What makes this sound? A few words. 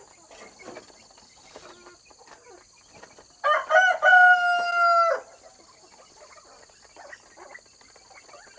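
rooster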